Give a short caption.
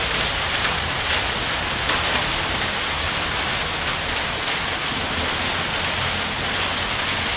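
Steady rain falling, an even dense hiss with a low rumble underneath.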